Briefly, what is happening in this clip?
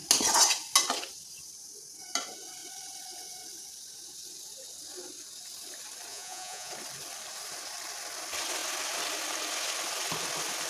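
Metal spatula stirring and scraping potato and raw banana pieces around an aluminium kadai while they sizzle in oil with ground spices, the masala being fried until the oil separates.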